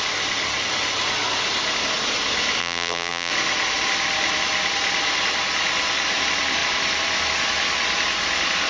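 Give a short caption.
Band sawmill running steadily as its blade saws lengthwise through a beam of hard small-leaf acacia: a constant, even machine noise with no change in level.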